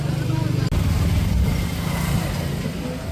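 Ride noise inside the open cab of a moving electric cargo three-wheeler: a steady low rumble of tyres, body and wind buffeting the microphone, with no engine note. A faint thin whine comes in around the middle.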